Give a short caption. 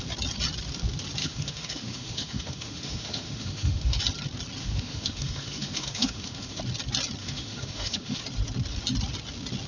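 Rain pattering on a car's windshield and roof in a storm, heard from inside the cabin as a dense scatter of small irregular ticks over a steady low rumble from the moving car.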